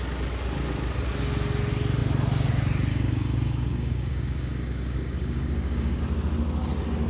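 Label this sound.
car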